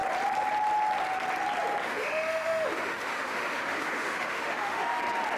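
Theatre audience applauding steadily. A few long held calls from voices in the crowd rise over the clapping, near the start, about two seconds in, and near the end.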